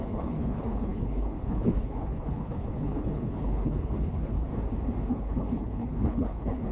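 Steady running noise of a moving passenger train, heard from inside an Indian Railways sleeper-class coach and strongest in the low end.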